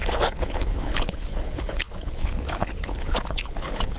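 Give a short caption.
Loud, continuous chewing of rice and sauced meat, with many short wet clicks and smacks, and a metal spoon scraping a plastic food container.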